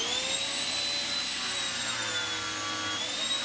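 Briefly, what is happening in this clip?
Bosch AQT 35-12 electric pressure washer starting up as the spray-gun trigger is pulled.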